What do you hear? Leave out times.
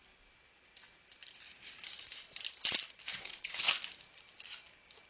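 A foil pack of 2017 Panini Prizm football cards being torn open by hand.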